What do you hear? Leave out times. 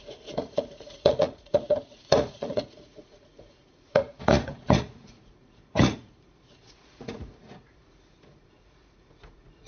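Stainless-steel sink drain basket and lid being handled while a mesh strainer bag is fitted into the drain: a quick run of light metallic clinks and taps with a short ring, a few louder knocks.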